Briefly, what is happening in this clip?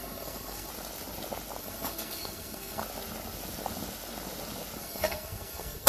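Cauliflower boiling in water in an aluminium pot, a steady bubbling.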